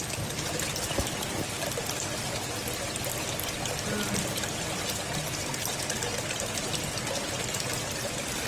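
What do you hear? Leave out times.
Water running steadily into an indoor koi pond.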